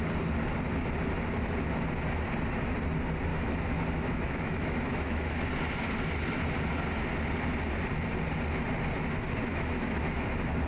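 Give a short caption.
Steady running noise heard inside the carriage of a moving electric commuter train, mostly a low, even rumble that does not change.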